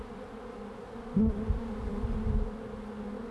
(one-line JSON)
{"title": "Langel, Köln, Deutschland - Bienen Ende März / Bees at the end of march", "date": "2014-03-29 12:00:00", "description": "Noch eine Aufnahme der Bienen.\nOne more Recording of the bees.", "latitude": "50.84", "longitude": "7.00", "timezone": "Europe/Berlin"}